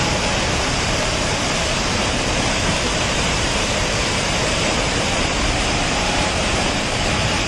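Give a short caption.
Swollen, muddy waterfall pouring down a rock face: a steady rushing of water, heavy in the low end.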